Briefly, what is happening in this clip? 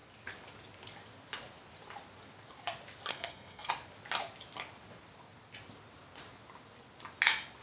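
Staffordshire Bull Terrier chewing a dried pig's ear: irregular crunching and clicking bites, sometimes several close together, with short quiet gaps between bouts.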